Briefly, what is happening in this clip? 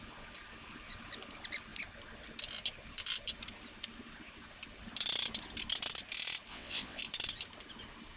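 Cedar plywood shelving being knocked together with a mallet: scattered light clicks and taps.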